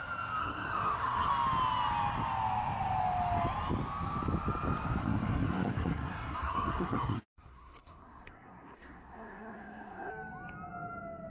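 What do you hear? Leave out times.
Emergency vehicle sirens in three clips. First a fire ladder truck's slow wail, heard from inside a car, fading.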